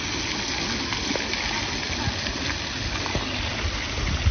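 Fountain jet splashing steadily into a stone basin, a continuous rush of falling water. A brief low thump near the end.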